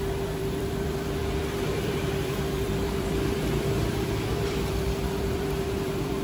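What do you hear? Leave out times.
Steady machine hum with a single constant tone over a low rumble, its level unchanging.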